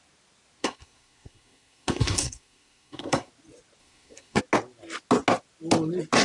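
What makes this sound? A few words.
knife chopping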